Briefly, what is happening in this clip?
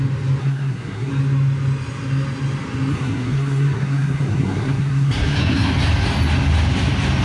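A large engine running steadily with a low hum.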